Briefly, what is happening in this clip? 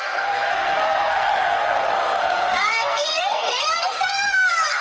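Audience cheering and shouting steadily.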